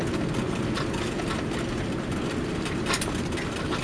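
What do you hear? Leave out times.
Cabin noise of an Airbus A330-200 rolling out on the runway after touchdown, ground spoilers raised: a steady low rumble with occasional rattles, slowly fading as the aircraft slows down.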